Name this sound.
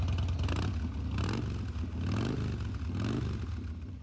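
motorcycle engine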